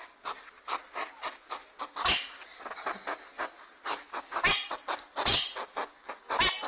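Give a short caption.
Porcupine sounds: a rapid, irregular run of clicks and crackles.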